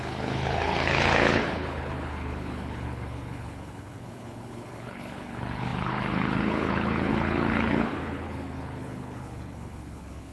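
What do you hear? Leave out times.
An engine running steadily with a low drone.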